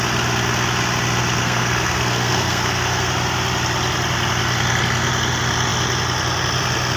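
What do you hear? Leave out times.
Diesel tractor engine running at a steady speed, an even low drone that holds one pitch throughout, while the tractor hauls a sand-loaded trolley up a bank.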